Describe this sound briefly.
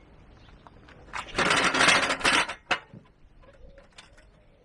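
Scattered knocks, clicks and a rustling scrape as a heavy polyethylene kayak is lifted onto a roof-rack arm of a camper van.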